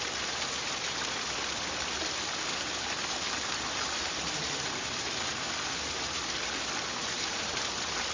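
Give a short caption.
Decorative fountain's frothy water jet falling back into its shallow pool: a steady, even splashing hiss.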